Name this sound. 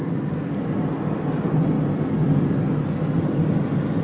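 vehicle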